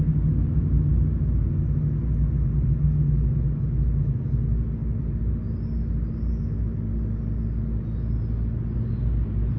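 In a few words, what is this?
engine rumble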